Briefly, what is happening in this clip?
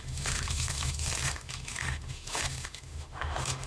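Dry soap shavings crushed and rubbed between the fingers, giving dense, irregular crunching and crinkling with sharp crackles.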